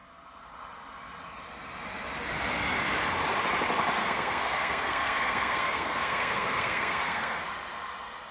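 Pesa Dart ED161 electric multiple unit passing by on the track. The wheel and rail noise builds, stays loud for about five seconds as the cars go past, then fades away.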